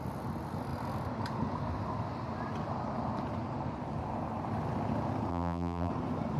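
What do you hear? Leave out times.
Steady low rumble of motor vehicles.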